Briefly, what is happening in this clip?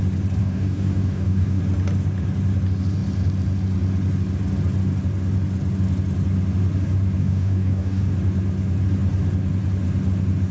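A steady low mechanical hum runs throughout.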